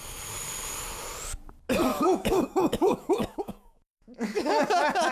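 A person taking a long drag on a freshly lit joint, a steady hiss for under two seconds, then coughing hard in two rapid bouts.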